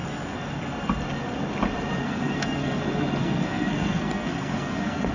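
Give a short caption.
Articulated street tram running slowly past on wet rails: a steady rumble that swells a little mid-pass, with a few sharp clicks from the running gear.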